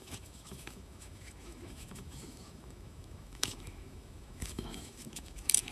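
Small handling noises as a paracord fob is pressed against the end of a shotgun-shell survival kit to push the ferro rod out: mostly quiet, a sharp click about three and a half seconds in, a few more clicks near the end and a brief scrape just before it ends.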